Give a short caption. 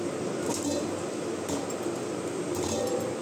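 Baked litti dough balls set down one by one on a stainless steel plate.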